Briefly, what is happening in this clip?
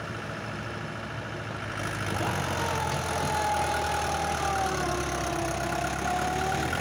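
Tractor diesel engines running and revving up and down several times, the work of pulling a fully loaded trolley stuck in soft field ground.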